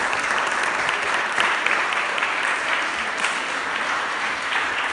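Audience applauding steadily, a dense patter of many hands clapping in a reverberant hall.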